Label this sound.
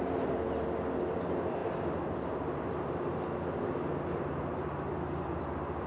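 traffic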